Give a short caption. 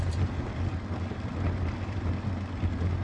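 Wind buffeting the microphone of a bicycle-mounted action camera over a steady low rumble from riding on paving stones.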